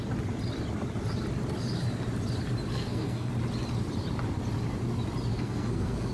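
Steady low hum of an engine running, with small birds chirping repeatedly above it.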